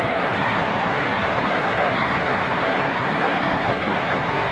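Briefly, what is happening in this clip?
Heavy rain falling steadily, a constant even hiss that does not change.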